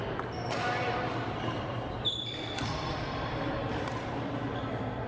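Badminton rackets striking a shuttlecock in an echoing hall: a few sharp cracks, one as it starts, one about half a second in and two more near the end, with short high squeaks of court shoes on the floor between them. A steady low hum runs underneath.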